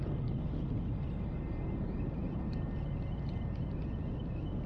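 Steady low rumble of wind on the microphone over open water, with a few faint small ticks.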